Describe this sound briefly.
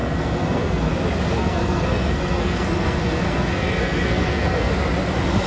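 Church bell tolling slowly.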